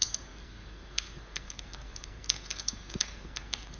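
Computer keyboard keys being typed: irregular clicking keystrokes, a few at first, then a quicker run from about halfway through.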